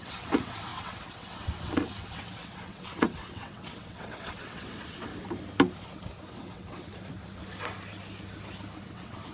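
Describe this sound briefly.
Steady low hum like an idling engine, with scattered sharp clicks and taps as the model dump truck's parts are handled, and a quick run of three clicks later on.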